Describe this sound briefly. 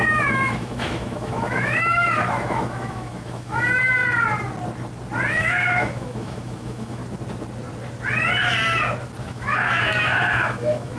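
A cat meowing over and over.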